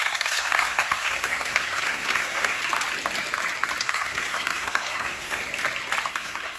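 Audience applauding: dense, fast clapping that thins out near the end.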